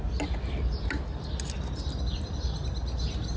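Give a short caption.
Birds chirping and warbling, with a few sharp clinks of metal spoons against clay bowls.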